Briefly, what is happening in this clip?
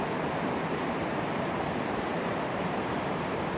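Steady rushing of a fast mountain river pouring over a rocky riffle.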